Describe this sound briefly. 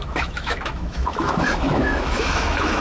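Small waves lapping and trickling among the granite boulders of a harbour breakwater, with irregular small splashes and clicks.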